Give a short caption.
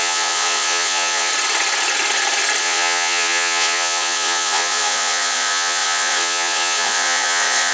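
Scattered clicks and a short scrape of tools being handled.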